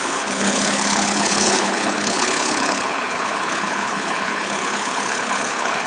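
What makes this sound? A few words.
sewing machine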